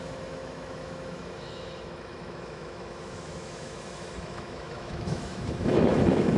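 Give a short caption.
Tracked excavator running steadily, its engine and hydraulics giving a constant hum with a held tone.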